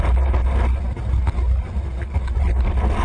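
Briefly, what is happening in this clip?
Steady wind rumble buffeting the microphone of a camera moving along a road, with traffic and tyre noise underneath. It dips briefly a couple of times.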